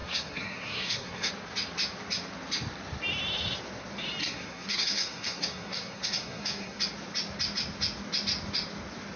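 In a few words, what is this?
chirping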